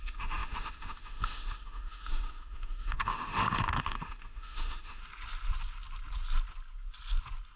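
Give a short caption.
Footsteps crunching and shuffling through dry leaf litter with rustling of brush and clothing, an uneven crackle that goes on throughout.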